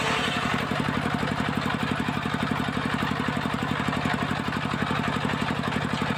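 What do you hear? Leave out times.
Circular saw blade spinning on a sawmill table, its drive motor running steadily underneath. Several times the sound brightens as the blade rips through waru (sea hibiscus) boards being cut into rafters and battens.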